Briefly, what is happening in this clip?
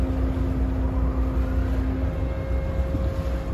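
A ferry's engine running, heard from the deck as a steady low drone with a constant hum over it.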